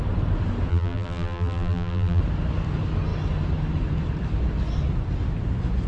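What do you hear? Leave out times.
Steady outdoor city ambience: a low, even rumble of road traffic, with a few faint clicks.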